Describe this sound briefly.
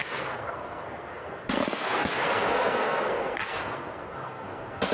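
Fireworks display.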